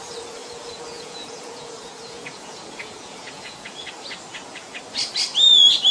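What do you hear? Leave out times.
Chinese hwamei singing.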